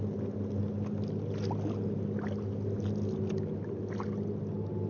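Sea kayak paddling on calm water: scattered small drips and splashes from the paddle, over a steady low hum.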